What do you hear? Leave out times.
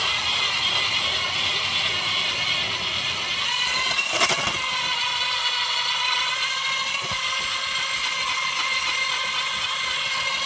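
ION X battery-powered ice auger drilling a hole through lake ice: a steady electric motor and gearbox whine over the grinding of the bit cutting ice.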